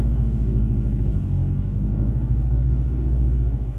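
Turbocharged engine of an all-wheel-drive Mazda Miata running steadily under way, heard from inside the stripped, roll-caged cabin as a low, even hum.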